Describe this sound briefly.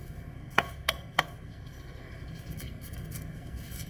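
Large kitchen knife cutting and scraping fish on a wooden chopping block.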